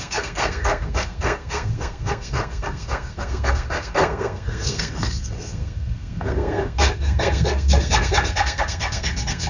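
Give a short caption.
Felt-tip marker scratching on paper in many quick, short strokes as the duck's cheeks are coloured in, faint.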